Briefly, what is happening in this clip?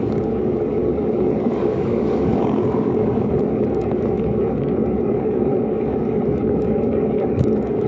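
Motorcycle running at a steady cruising speed with road and wind noise, plus a few brief knocks from the ride.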